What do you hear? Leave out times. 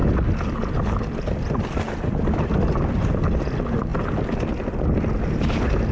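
Wind buffeting the microphone while an Ibis Mojo HD4 mountain bike descends a rocky dirt trail at speed: tyres rolling over loose dirt and stones, with frequent knocks and rattles from the bike over bumps.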